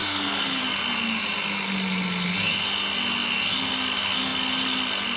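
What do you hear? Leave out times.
Electric angle grinder motor running through a knob-type speed controller, its pitch rising and falling as the knob is turned. It climbs slowly to a high speed and drops.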